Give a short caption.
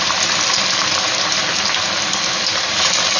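Lentil-and-onion fritter (piaju) batter deep-frying in hot oil, a continuous crackling sizzle. It swells several times as more flattened portions of batter are dropped into the oil.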